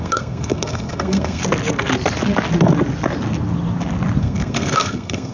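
A softball bat striking the ball twice, about half a second in and again near the end, each a sharp crack with a short ring. Scattered smaller clicks and knocks fall between the hits over a low steady rumble.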